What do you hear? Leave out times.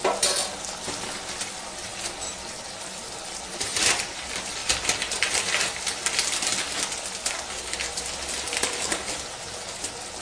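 Thick chickpea and paneer curry bubbling and sizzling in a metal kadai, with scattered pops and spits.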